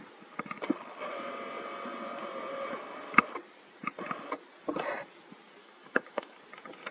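Camera lens zoom motor whining steadily for about two seconds as the shot zooms in, with scattered sharp clicks and a brief rustle.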